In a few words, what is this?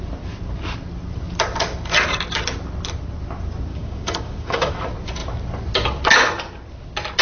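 wood lathe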